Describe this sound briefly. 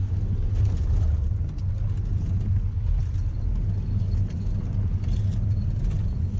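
Steady low rumble of a moving vehicle, engine and road noise heard from inside the cabin.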